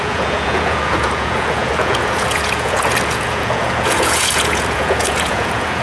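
Water splashing and lapping at the side of a small fishing boat while a hooked fish is brought in, with a brief louder splash about three and a half seconds in, over a low steady hum.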